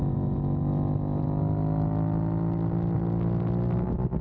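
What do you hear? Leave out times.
KTM 890 Duke R's parallel-twin engine running hard at track speed, its pitch drifting down and rising again several times.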